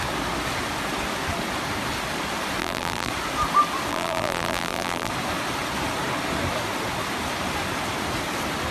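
Firehole River rapids rushing over rocks in a steady, even rush of water. A short thump sounds a little under halfway through.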